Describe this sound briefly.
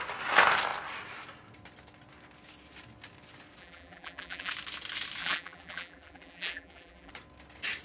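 Dry linguine being pushed down into a pot of water by hand: the stiff strands click, crackle and scrape against the metal pot in several short bursts.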